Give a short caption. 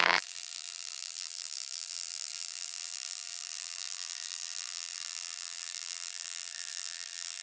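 DeWalt DCF809 Atomic 20V cordless impact driver hammering continuously as it drives an 8-inch lag screw into a dense wood stump, without managing to sink it fully.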